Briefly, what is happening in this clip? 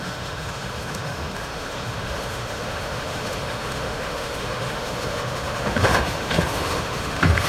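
Cubed beef frying in beef suet and its own juices in a wide, thick steel pot, a steady sizzle as the meat cooks down on low heat.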